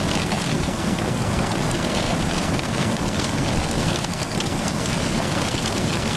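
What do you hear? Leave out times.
Steady rain in a thunderstorm.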